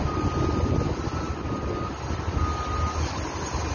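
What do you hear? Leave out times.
An electric multiple-unit commuter train approaching a station platform.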